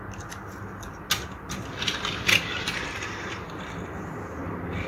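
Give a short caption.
Small diecast metal toy armored truck being set down and pushed back and forth by hand on a tabletop: its plastic wheels roll with a scraping rattle, in several short spells with sharp clicks.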